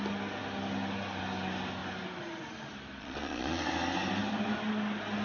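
Caterpillar D6R XL bulldozer's diesel engine running under load with a pulsing drone. It eases off about one and a half to two and a half seconds in, then builds up again about three and a half seconds in.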